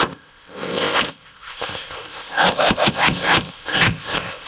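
A pocket knife multi-tool scraping against the screening and its wooden frame in a series of short strokes, with a quick run of about five strokes near the middle.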